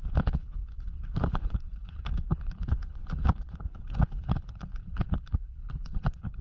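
Snowboard riding through chopped-up powder: the board scrapes and knocks over the bumps in an irregular run of thumps and clicks, over a steady low rumble of wind on the camera's microphone.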